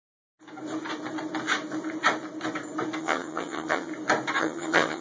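Treadmill running with a steady motor hum, starting about half a second in, under the irregular taps and knocks of a pit bull's paws on the moving belt.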